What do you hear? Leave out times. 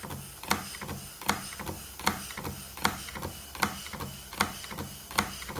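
Model Stuart beam steam engine running steadily.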